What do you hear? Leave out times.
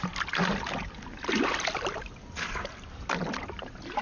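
Shallow water splashing and sloshing in irregular strokes as hands grope through it after fish, with a sharp splash every now and then.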